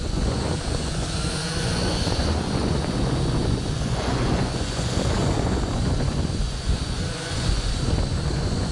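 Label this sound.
drone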